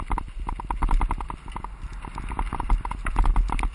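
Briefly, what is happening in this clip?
A bicycle descending a track.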